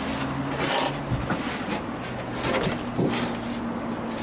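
Large plywood sheet knocking and scraping against the van's bare interior as it is handled into place: a sharp knock about a second in and two lighter ones near the three-second mark, over a faint steady hum.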